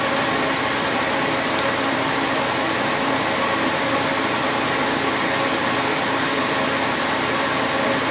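Steady background hiss with a faint, even hum underneath, unchanging throughout.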